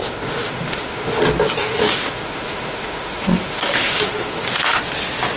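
A sheet of A4 paper rustling and creasing under the fingers as it is folded: quiet, short scrapes and crinkles, with a couple of louder rustles about four and five seconds in.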